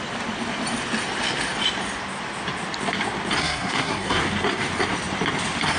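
Electric suburban train passing close by, its running noise swelling in at the start. From about three seconds in, its wheels clack over rail joints about two to three times a second.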